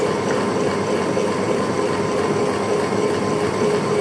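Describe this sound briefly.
Electric fan running steadily: a soft, continuous whir with a faint steady hum.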